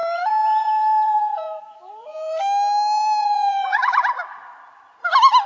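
Common loon calling across water: two long wailing notes that each slide up and hold, then a fast warbling tremolo from about two-thirds of the way in.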